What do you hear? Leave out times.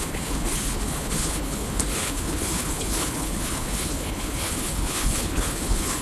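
Board duster rubbing over a chalkboard, wiping off chalk writing: a soft, steady scrubbing.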